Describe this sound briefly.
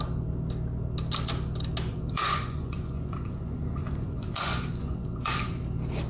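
Small clicks and taps of pliers and a bare copper ground wire being bent and hooked onto a light switch's ground screw.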